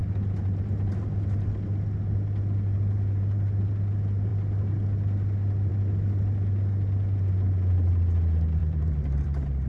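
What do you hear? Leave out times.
Car engine and road noise heard from inside the moving car, a loud steady low drone.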